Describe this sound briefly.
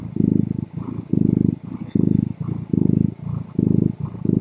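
Domestic mother cat purring contentedly while her kittens nurse.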